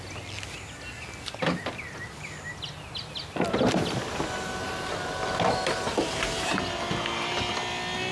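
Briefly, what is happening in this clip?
Electric soft top of a 996 Porsche 911 Cabriolet folding down: several clicks and knocks from the latches and cover.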